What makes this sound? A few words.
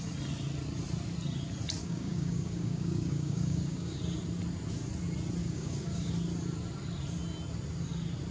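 motor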